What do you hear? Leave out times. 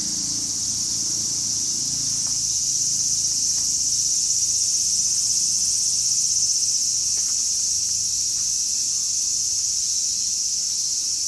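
Steady high-pitched chorus of insects, with a faint low rumble underneath.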